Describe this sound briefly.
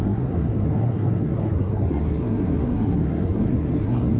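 Steady in-flight cabin noise of a Boeing 777-300ER: a low rumble of engines and rushing air.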